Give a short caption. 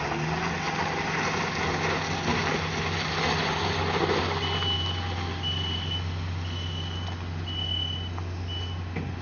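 Kubota SSV75 skid steer's four-cylinder diesel engine running as the loader drives and turns, its engine speed changing a few times.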